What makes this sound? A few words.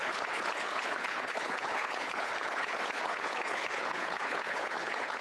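applause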